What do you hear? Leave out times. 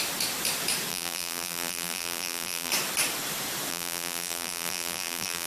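Hammer tapping lightly on a CNC router spindle bearing during a bearing change.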